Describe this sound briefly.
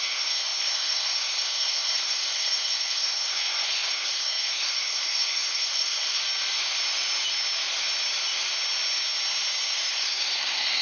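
Makita 3612 plunge router with a 1/4-inch spiral fluted bit running at full speed, a steady high whine, as it cuts a mortise in lyptus hardwood, the bit meeting some resistance.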